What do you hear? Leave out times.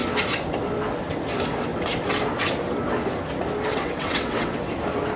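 Spiced yogurt marinade being stirred in a stainless steel mixing bowl.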